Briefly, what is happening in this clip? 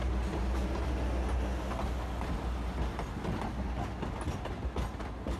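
Strasburg Rail Road No. 90, a 2-10-0 steam locomotive, sounds its steam whistle in the grade-crossing pattern: long, long, short, long.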